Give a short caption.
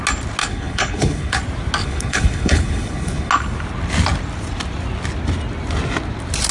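Sharp metallic taps and knocks on concrete block as a mason beds and settles a block on the wall.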